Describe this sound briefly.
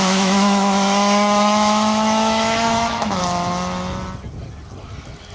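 Two small rally hatchbacks passing one after the other on a gravel stage, each engine revving hard, its pitch dipping sharply and climbing again several times as the driver lifts off and goes back on the throttle through the corner. Each car's sound cuts off suddenly.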